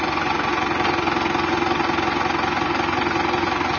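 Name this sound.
tractor engine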